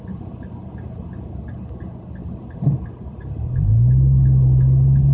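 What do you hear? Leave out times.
Nissan Fuga 350GT's 3.5-litre V6, through a one-off quad-tip exhaust, heard from inside the cabin: idling.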